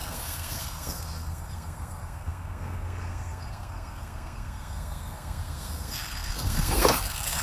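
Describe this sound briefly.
Electric RC buggy (ZD Racing DBX-10) whirring in throttle bursts as it drives across grass, with about four louder rushes spread through and a steady low rumble underneath, its rear differential freshly refilled with 30k oil.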